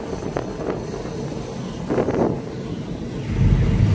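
Wind rumbling on the microphone over faint, steady background vehicle noise, with a brief faint sound about two seconds in.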